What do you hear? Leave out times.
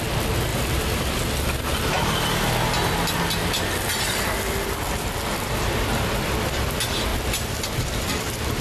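Scallion pancakes frying in oil on a griddle, a steady sizzle, with a few sharp clicks.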